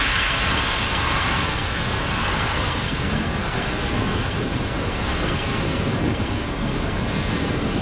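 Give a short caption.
Car driving on a rain-wet road: a steady low rumble with a wide hiss of tyres on water, swelling gently now and then.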